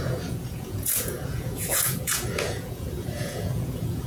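A few short sips of water through a straw from a plastic tumbler, the loudest about a second in and three more close together about two seconds in, over near-silent room tone.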